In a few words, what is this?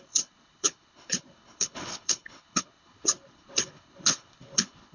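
hand tapping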